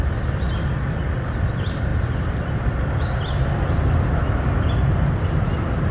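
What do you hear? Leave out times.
Frogs trilling.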